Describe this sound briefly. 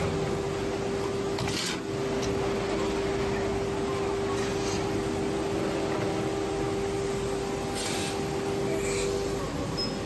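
Automatic circular sanding machine running: a steady machine hum with one constant tone under an abrasive hiss.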